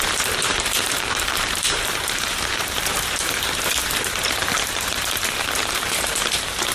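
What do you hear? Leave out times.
Steady rain falling, with a dense patter of individual drops.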